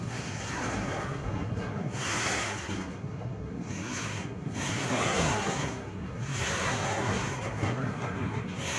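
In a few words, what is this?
freight train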